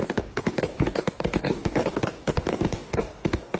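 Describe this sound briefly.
Enforcer 300-shot bang firework cake firing, a rapid continuous stream of launches and bangs with a few brief gaps.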